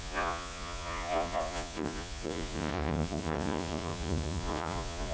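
Wooden and metal clunks and knocks from handling a boot-maker's crimp break, the loudest thump about two and a half seconds in. Near the end a short steady ringing tone sounds for about half a second.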